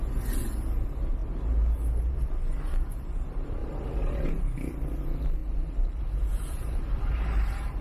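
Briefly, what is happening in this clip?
A car driving on a city street, heard from inside the cabin: a loud, steady low rumble of engine and road.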